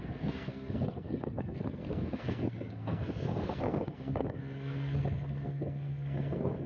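Fishing boat's engine running under way with a steady low drone, over wind buffeting the microphone and the hull slapping through choppy waves.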